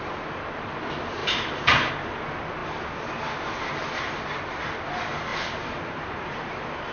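Modular kitchen wall cabinet being handled: two sharp knocks about one and a half seconds in, the second louder, from its stainless steel fittings. Near the end comes a knock as the cabinet doors are swung shut.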